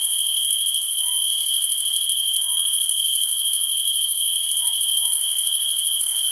Marsannay-la-Côte, France - NATURE PRAIRIE Insects BG, Locusts, Crickets, Distant Dog Barking, France, LOOP
Marsannay-la-Côte, FRANCE
Combe de Pévenelle
REC: Sony PCM-D100 ORTF